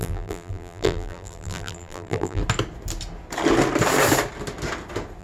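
Irregular plastic clicks and clacks as gel pens are picked through and handled in a clear plastic pen case, with one sharp click about half a second in. About three seconds in comes a second-long rustle of paper prints being slid on the desk.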